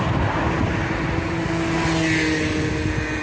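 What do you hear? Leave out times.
A car passing close by on the street.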